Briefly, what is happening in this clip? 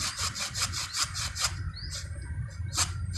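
Hand saw cutting through the thick root of a dug-up loa (cluster fig) tree.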